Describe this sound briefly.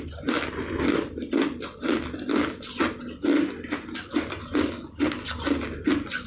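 Purple-flavoured crushed ice being bitten and chewed.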